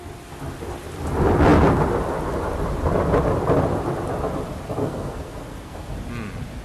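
Thunderstorm: a roll of thunder that swells to its loudest about one and a half seconds in, over steady falling rain that carries on as the rumble slowly eases.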